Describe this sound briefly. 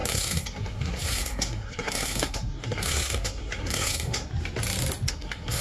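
Hand ratchet clicking in repeated runs as it turns the forcing screw of a jaw puller, pressing the all-rubber OEM bushing out of a Honda Fit front control arm.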